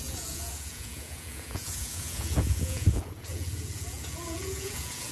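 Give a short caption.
Pork belly frying in a pan, a steady high sizzling hiss, with a few knocks from the pan or camera being handled.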